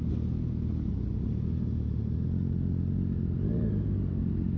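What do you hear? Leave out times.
Triumph Speed Triple three-cylinder motorcycle engine with an Akrapovic full exhaust, running under way at a steady pitch.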